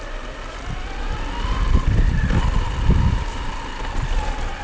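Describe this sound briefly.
Upgraded electric motor of a Himoto RC car whining as it drives over a dirt track.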